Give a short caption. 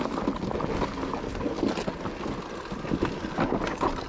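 Mountain bike rattling down a rocky trail: dense, irregular knocks and clatter from the tyres and frame over stones.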